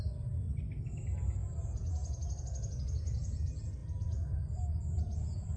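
Birds chirping and an insect trilling, with a steady low rumble underneath.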